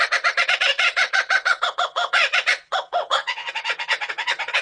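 Laughing kookaburra calling: its laughing call, a fast run of repeated chuckling notes, about ten a second, with a brief break about three seconds in.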